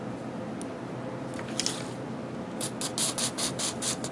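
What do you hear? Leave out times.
Ballistol aerosol can sprayed through its thin extension straw onto a rifle bolt.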